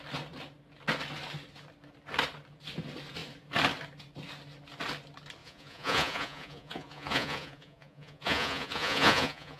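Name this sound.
plastic bag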